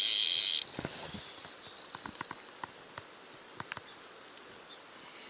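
A loud, steady, high-pitched buzz that cuts off suddenly about half a second in, leaving a faint background with a few scattered light ticks.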